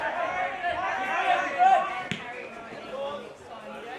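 Several voices shouting and calling out over one another on a football field, fading after about two seconds, with one sharp thud a little over two seconds in.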